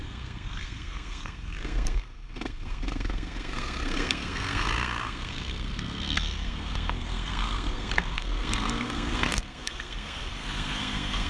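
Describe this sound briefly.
Motocross dirt bike engine revving hard and backing off again and again.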